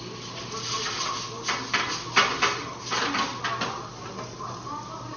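Aluminium foil crinkling and crackling as it is pressed and shaped over a metal baking sheet, in a quick run of sharp crackles through the middle, over a faint steady low hum.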